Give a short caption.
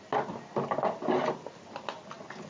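Knocks, thumps and clatter from handling a raw chicken, a knife and dishes while cutting up the bird at a kitchen sink.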